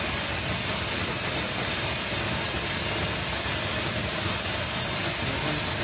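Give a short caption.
Optical colour sorter running while sorting gorgon nuts (fox nuts): a steady, dense hiss of the machine and the seeds pouring through its chutes into plastic crates.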